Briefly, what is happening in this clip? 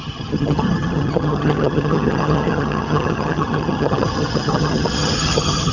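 Scuba regulator breathing underwater.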